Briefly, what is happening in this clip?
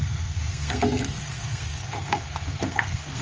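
Raw potato wedges frying in hot oil in a nonstick pan: a steady sizzling hiss with scattered sharp pops and crackles as more wedges are added to the oil.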